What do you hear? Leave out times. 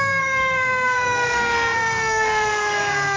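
Emergency vehicle siren sounding as it passes in a parade. Its pitch sweeps up quickly.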